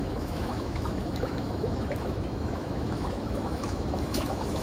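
Small waves lapping at a lakeshore: a faint, steady wash of water with a few small splashes and ticks.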